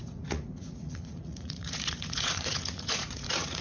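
A baseball card pack's wrapper being torn open and crinkling, a rough crackle for about two seconds in the second half with a few sharp rips.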